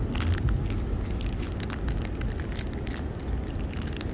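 Plastic wrapper of a Reese's peanut butter pumpkin crinkling and crackling in short clicks as it is torn open by hand, over a steady low rumble of street noise.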